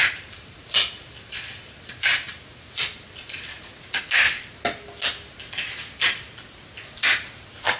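Clear adhesive tape being pulled and torn off a desktop dispenser and pressed onto cardstock: about fourteen short, sharp snaps and rips at irregular intervals, some in quick clusters.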